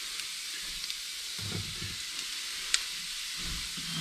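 Onions frying in butter in a pan with a faint steady sizzle. Twice, at about the second and fourth second, soft thuds and rustling as a handful of chanterelle mushrooms is tipped into the pan.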